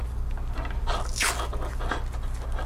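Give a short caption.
Cloth wiring-harness tape being pulled off the roll and wrapped around a bundle of wires, heard as a few short rasping pulls.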